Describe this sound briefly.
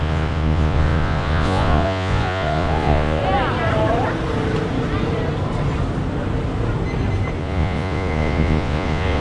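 Busy street ambience.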